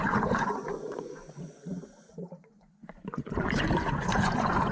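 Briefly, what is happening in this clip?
Underwater exhaust bubbles from a scuba diver's open-circuit regulator, one burst of gurgling rush with each exhaled breath.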